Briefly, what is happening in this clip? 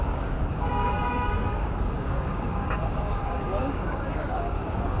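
City street traffic noise.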